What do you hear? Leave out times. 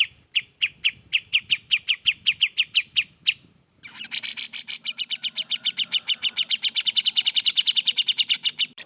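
Bulbuls singing, the kapas tembak and the cucak jenggot (grey-cheeked bulbul).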